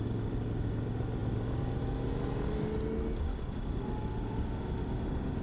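Yamaha Ténéré 700's parallel-twin engine pulling under acceleration, its note rising steadily, then breaking off about halfway through. After that, wind and road noise take over.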